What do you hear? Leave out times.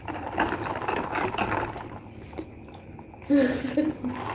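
Dinner-table handling noises.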